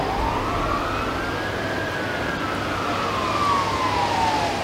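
A siren wailing: one slow rise and fall in pitch over about five seconds, over a steady background hiss.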